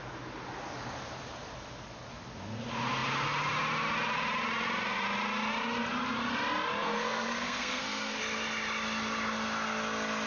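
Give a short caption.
Infiniti Q45t's 4.5-litre V8 revving up.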